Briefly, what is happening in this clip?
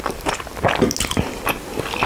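Close-miked mouth sounds of a person chewing steamed chicken momo dumplings with tomato chutney: wet smacks and small clicks throughout.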